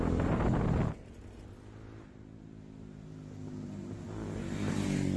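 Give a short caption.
Motorcycle engine running at road speed, heard loud from on board the bike with wind noise.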